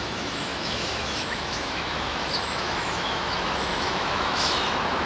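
Steady outdoor background noise, growing slightly louder toward the end, with a few faint, short bird chirps.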